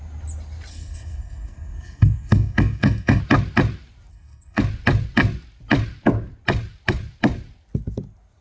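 A hammer striking the platform in two runs of quick, sharp blows, the first run about four a second, then two lighter taps near the end.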